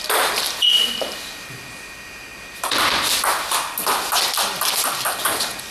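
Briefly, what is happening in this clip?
Table tennis ball being played in rallies, clicking off the bats and bouncing on the table in quick sharp taps.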